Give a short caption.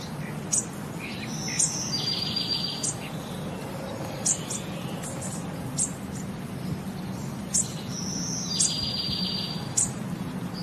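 Birds chirping.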